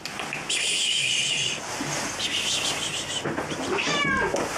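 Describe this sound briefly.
Kittens mewing.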